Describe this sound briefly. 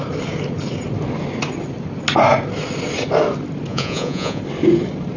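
Close-up eating sounds of a person chewing pork: wet mouth smacks and small clicks scattered throughout.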